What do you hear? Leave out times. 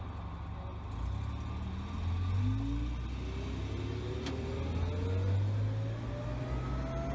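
The Rolls-Royce B6 4.2-litre straight-six engine of a 1953 Daimler Ferret armoured car driving on the road, its pitch climbing several times as it accelerates.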